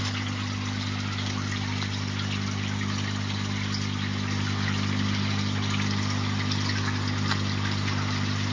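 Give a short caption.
Water trickling and splashing steadily in a shrimp-farm tank, over a steady low electric hum from the tank equipment.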